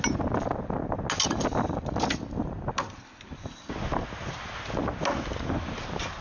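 Dry firewood branches and twigs being handled and broken: several sharp cracks and knocks over a rustle of sticks.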